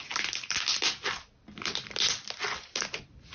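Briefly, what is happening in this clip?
Thick, glossy slime squeezed and kneaded by hand, giving irregular bursts of crackly, squelching clicks as small air bubbles pop inside it.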